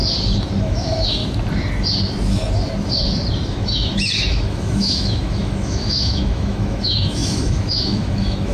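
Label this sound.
bird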